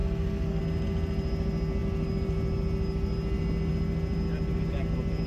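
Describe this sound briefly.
A helicopter's engine and rotor heard from inside the cabin in flight: a steady drone with a constant whine over a low rumble.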